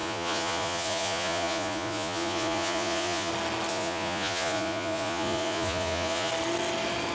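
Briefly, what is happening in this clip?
Upright vacuum cleaner running on carpet: a steady motor hum and airflow hiss, with crackling and rattling as petals and grit are sucked into the nozzle.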